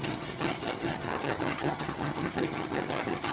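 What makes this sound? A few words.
bread knife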